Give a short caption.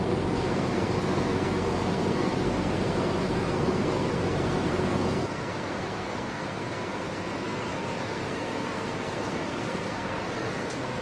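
Vehicle engine idling with a steady low hum.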